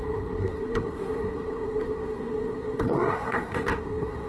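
Gears and a wrench being handled on a plastic tub lid: a sharp click at the start and another about a second in, then a cluster of knocks and clicks with a brief ring about three seconds in, over a steady low hum.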